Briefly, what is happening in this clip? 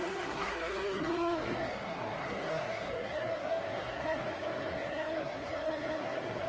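Onboard sound of a superbike racing motorcycle at speed.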